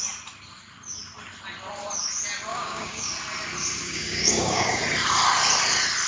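Small birds chirping in short high notes every half second or so, over outdoor ambience, with a louder noisy swell from about three and a half seconds in.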